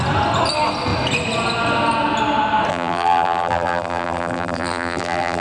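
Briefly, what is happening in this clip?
Live sound of a basketball game on a hardwood gym court: a basketball bouncing, with indistinct shouts and calls from players and bench echoing in the hall.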